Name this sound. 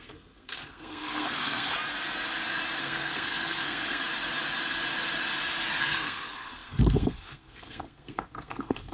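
hot-air blower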